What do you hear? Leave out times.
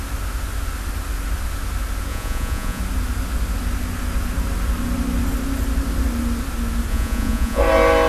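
A train passing close by: a steady deep rumble.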